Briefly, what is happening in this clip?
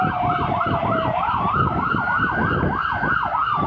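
Fire engine sirens heard from inside the cab while responding.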